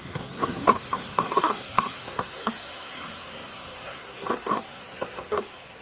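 Handling noise from a handheld camera being moved: irregular light clicks and knocks in two clusters, over a steady hiss.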